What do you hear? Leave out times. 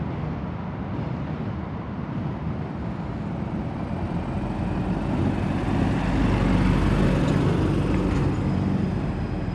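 City bus driving past close by.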